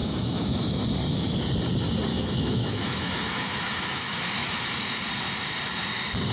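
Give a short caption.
Jet engine of a jet-powered drag car running in place, a steady high whine over a loud roar.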